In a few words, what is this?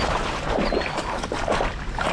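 wading footsteps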